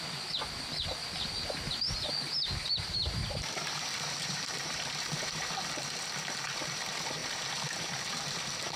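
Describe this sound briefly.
Chickens clucking and calling.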